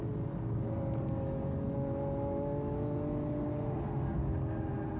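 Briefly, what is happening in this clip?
Lamborghini Aventador S's naturally aspirated V12 at full throttle, heard from inside the cabin.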